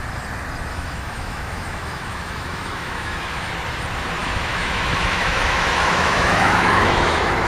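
A car passing on the street: road and engine noise swells to its loudest about seven seconds in, then begins to fade.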